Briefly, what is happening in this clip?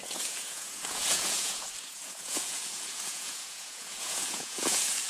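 Tall riverbank grass rustling and brushing close against the microphone, with a few sharper clicks and knocks from handling.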